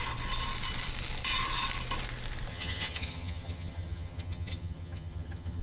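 Hot oil sizzling and crackling in a frying pan around eggplant fritters (baigani), with a few sharp clicks as a fritter is lifted out to drain. The sizzle eases off about three seconds in.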